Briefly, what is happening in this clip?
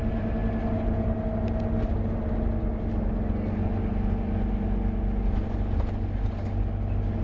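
Scania N270UD double-decker bus's diesel engine and ZF Ecomat automatic gearbox heard from inside the passenger saloon as the bus drives steadily along the road: a constant low drone with a whine that drifts slightly in pitch, and occasional light rattles.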